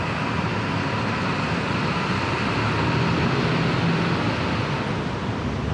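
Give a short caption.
Busy city-road traffic: cars, trucks and motorbikes passing in a steady rumble.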